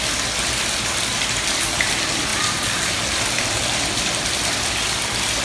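Steady trickle and splash of water in a small garden koi pond.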